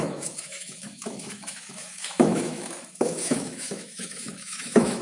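Polystyrene foam packaging being handled on a wooden table, rubbing and rustling, with several sharp knocks, the loudest about two and a half and five seconds in.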